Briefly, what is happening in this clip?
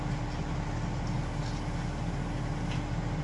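Ready-mix concrete truck's diesel engine running at a steady speed: a constant low drone with a thin steady hum.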